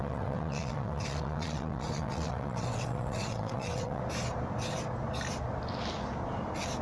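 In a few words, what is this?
spray can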